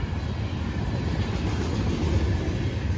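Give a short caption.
Freight cars of a Florida East Coast train rolling past close by: a steady heavy rumble of steel wheels on rail, with repeated clicking as the wheels cross rail joints and a faint high squeal from the wheels.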